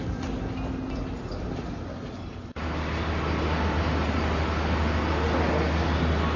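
Train noise: a steady rumble that breaks off abruptly about two and a half seconds in and gives way to a louder, steady low rumble.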